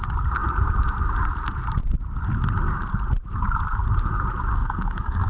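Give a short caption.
Steady, muffled underwater noise picked up by a camera in a waterproof housing: a low rumble of water movement with a hiss above it, and faint scattered clicks.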